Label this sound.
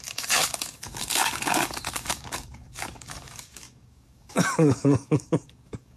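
card pack wrapper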